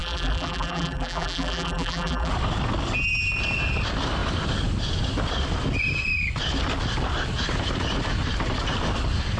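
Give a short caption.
Downhill mountain bike descending a rough, rocky trail: a steady rush of wind and tyre noise with frequent knocks and rattles.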